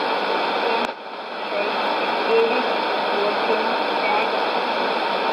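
Shortwave AM reception on a Sony ICF-2001D: steady static hiss with the faint voice of the S06s 'Russian Lady' numbers station reading number groups in Russian under it. A click about half a second in, after which the hiss dips briefly before coming back.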